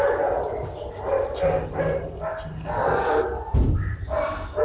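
Dogs barking over and over in short, closely spaced barks, with one dull thump near four seconds in.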